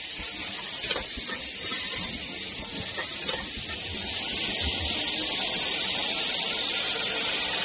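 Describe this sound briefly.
Aerosol can filling and crimping machinery running.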